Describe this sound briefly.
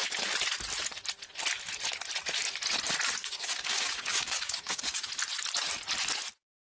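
Plastic shrink wrap crinkling and tearing as it is peeled off toy capsule balls by hand.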